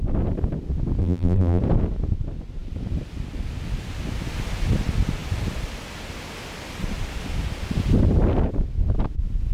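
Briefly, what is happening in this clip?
Strong, gusty storm wind buffeting the microphone in uneven rumbling blasts.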